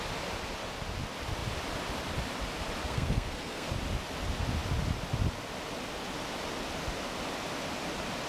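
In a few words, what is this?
waterfall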